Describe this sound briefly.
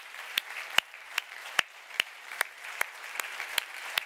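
An audience applauding steadily.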